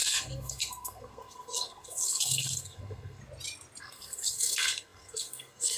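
Light clicks, taps and rustles of whole spices being picked up by hand from a steel plate, with a few brief scraping swishes between them.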